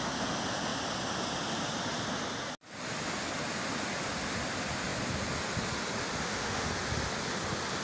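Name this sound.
river rapids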